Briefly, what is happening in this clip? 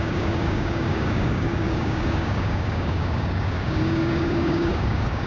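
BMW GS motorcycle being ridden at a steady pace: its engine note runs under a constant rush of wind and road noise.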